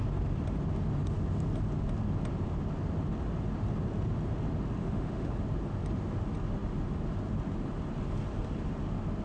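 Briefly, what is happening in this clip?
Steady low rumble of a vehicle driving along a snow-covered interstate, tyre and engine noise heard from inside the car.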